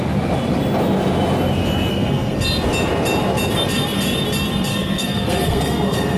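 Tram running along its rails, a steady running noise heard from inside the car.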